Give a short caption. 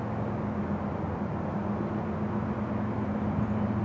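Steady low engine drone with a layered hum, under an even rumbling haze.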